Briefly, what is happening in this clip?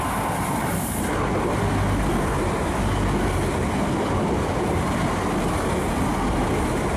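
Irish Rail 22000 class diesel multiple unit, two units coupled, passing at speed without stopping.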